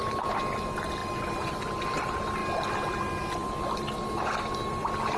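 Steady high-pitched whine of an electric fishing (fish-stunning) device with a probe in the water. Higher tones come and go over it, and there are light water splashes and two short sharp clicks, about half a second in and about five seconds in.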